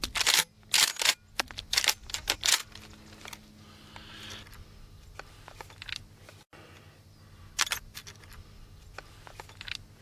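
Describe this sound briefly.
Maverick 88 pump-action 12-gauge shotgun being racked again and again to cycle mini-shell slugs out of the magazine unfired: quick runs of sharp clacks, with two short lulls, about a fifth and half way through. Without the adapter the short slugs do not cycle fully reliably.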